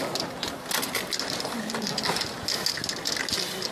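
Aerosol spray-paint can hissing in several short bursts, with quick clicks and scraping of card on the painting between them.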